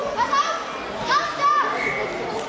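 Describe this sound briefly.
Many high-pitched voices, children's among them, shouting and calling out over one another in a large sports hall.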